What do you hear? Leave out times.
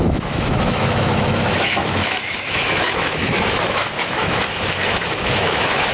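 Link-Belt 210 tracked excavator's diesel engine running under load while its bucket tears into a wood-frame house.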